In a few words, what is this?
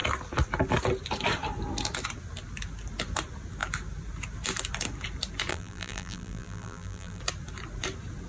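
plastic toy parts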